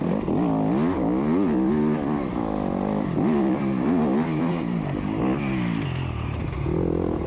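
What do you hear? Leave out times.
Yamaha YZ250F four-stroke single-cylinder dirt bike engine revving up and down under way.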